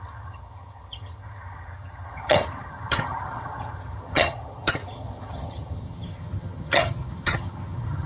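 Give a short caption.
Paris-Rhône starter solenoid clicking as it pulls in each time a battery lead is touched to it.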